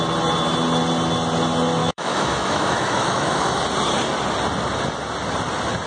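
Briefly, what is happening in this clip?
Loud, steady noise of motor traffic and rain on a waterlogged city street.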